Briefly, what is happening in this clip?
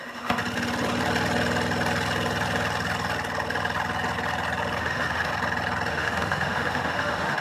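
Electric domestic sewing machine stitching fabric.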